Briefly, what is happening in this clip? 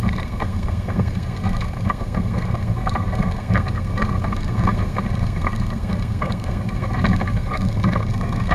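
Steady low rumble of wheels rolling over a dirt forest path, with scattered small knocks and rattles.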